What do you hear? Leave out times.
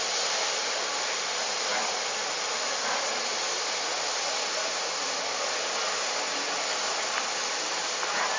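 Steam hissing from the DB class 01 express steam locomotive 01 150 as it moves slowly.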